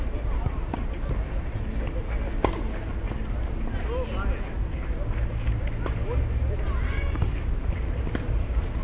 Köln, rail triangle, Gleisdreieck, sound of soccer and tennis training, trains.
(Sony PCM D50, Primo EM172)